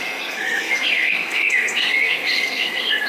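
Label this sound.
birds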